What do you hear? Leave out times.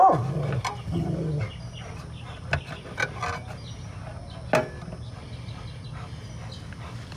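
A dog barking in short bursts.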